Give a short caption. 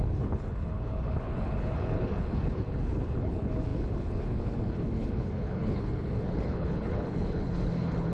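Vehicle engine running on the move, its note rising and falling with speed, under a heavy rush of wind noise on the microphone.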